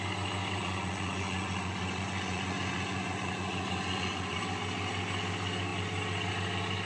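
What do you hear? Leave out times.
Diesel engine of an Amazon river passenger boat running steadily under way, a constant low drone, over the rush of water along the hull.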